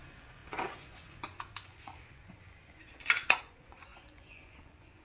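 Metal spatula clicking against a frying pan: a few light clicks, then two sharper taps close together a little past halfway.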